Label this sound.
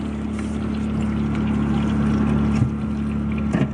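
motor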